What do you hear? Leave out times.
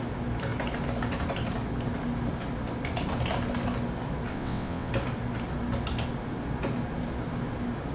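Computer keyboard typing: short runs of keystrokes with pauses between, over a steady low hum.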